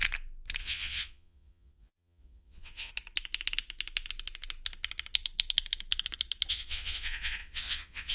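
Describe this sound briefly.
Fast typing on a Neo65 mechanical keyboard with Sillyworks x HMX Hyacinth V2U linear switches, a carbon fiber plate, no foam and Cherry-profile double-shot ABS keycaps.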